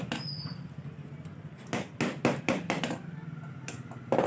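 Small hammer tapping the rust-seized steel end cap of a spring air pistol's cylinder to loosen it: light metallic taps, two near the start, then a quick run of about six a couple of seconds in, and a few more near the end.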